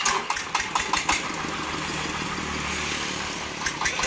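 Diesel engine of a mobile rice-mill vehicle being hand-crank started: a quick run of knocks as it catches in the first second or so, then it runs steadily.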